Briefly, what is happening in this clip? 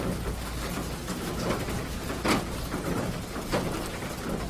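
Steady rain falling, with irregular drip ticks scattered through it.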